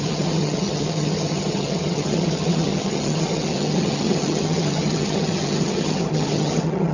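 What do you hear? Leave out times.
Gravity-feed paint spray gun hissing as it sprays primer.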